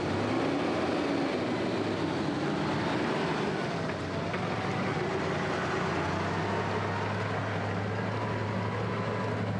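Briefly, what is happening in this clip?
Four-wheel drive's engine running under load through mud.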